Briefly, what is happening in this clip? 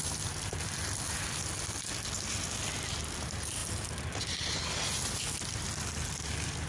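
Dry breadcrumbs being sprinkled by hand onto a coated pork tenderloin and the wooden board under it: a light, uneven rustle with scattered faint ticks as the crumbs land.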